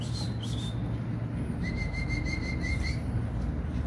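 A bird calling: a few brief high chirps, then a rapid run of short, evenly spaced notes at one pitch for about a second and a half.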